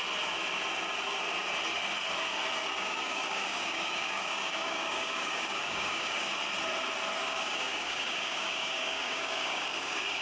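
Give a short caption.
12 V electric winch motor running steadily under load, lowering a wooden wheelchair platform lift on its cables.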